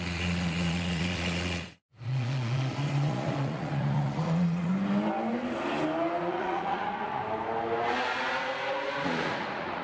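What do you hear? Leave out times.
Lamborghini Aventador SVJ V12 on a Ryft straight-pipe exhaust, idling with a deep steady burble.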